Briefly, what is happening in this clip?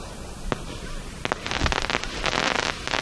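Aerial fireworks.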